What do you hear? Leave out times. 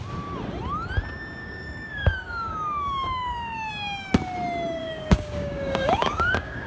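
Aerial firework shells bursting in several sharp bangs, while a siren wails.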